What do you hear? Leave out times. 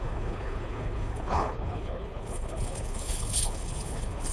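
Steel truck tire chains jingling and clinking as they are handled and laid out on snow, over the steady low hum of the truck's idling diesel engine.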